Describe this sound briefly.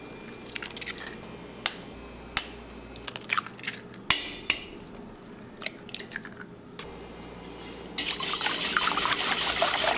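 Food preparation sounds: scattered clicks and knocks of utensils and containers.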